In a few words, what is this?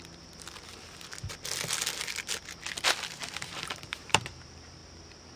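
plastic wrapper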